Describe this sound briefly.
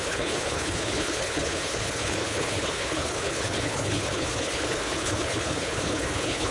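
Tubewell water gushing steadily from a large pipe into a concrete tank, with the steady hum of the pump running underneath.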